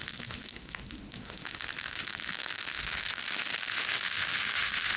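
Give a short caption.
Soapy foam sponges squeezed and rubbed against the ears of a 3Dio binaural microphone.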